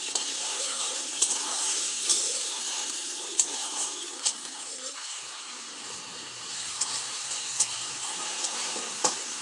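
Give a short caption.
Ginger, cumin and chilli paste frying with chickpeas in hot oil in a metal wok, a steady sizzle.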